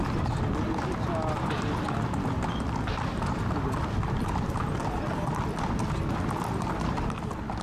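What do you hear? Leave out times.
Racehorses walking, their hooves clip-clopping at an unhurried pace, over a steady murmur of crowd voices.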